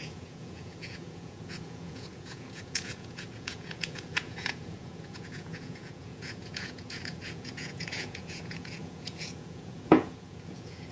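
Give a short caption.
Small scissors snipping through the leathery shell of a ball python egg.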